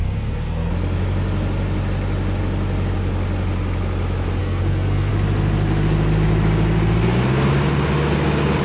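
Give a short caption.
Off-road 4x4's engine pulling under load as the truck climbs out of a muddy crossing.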